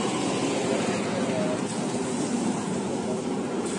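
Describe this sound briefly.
Malpua batter sizzling and bubbling as it is ladled into a large wok of hot oil and deep-fries, with steady street noise of voices and traffic around it.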